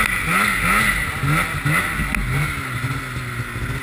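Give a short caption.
Polaris snowmobile engine running under way.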